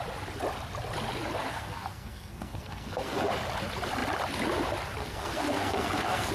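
Small waves lapping and sloshing irregularly against wooden pier pilings.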